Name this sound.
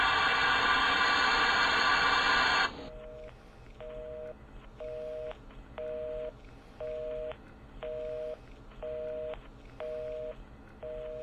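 modem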